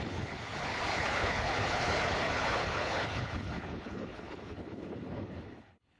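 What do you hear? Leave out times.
GWR High Speed Train (InterCity 125) passing at speed: the Class 43 diesel power car running under power, with the rumble of the train on the rails.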